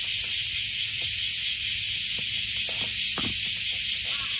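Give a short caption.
Steady, dense chorus of summer insects, high-pitched with a fast pulsing shimmer, typical of cicadas on a midsummer morning.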